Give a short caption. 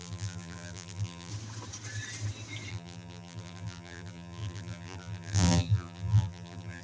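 Whole dried red chillies frying in hot ghee, a faint sizzle over a low steady hum.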